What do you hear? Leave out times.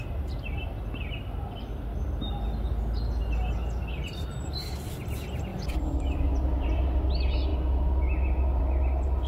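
Several songbirds chirping and calling in short, scattered notes, over a low steady rumble.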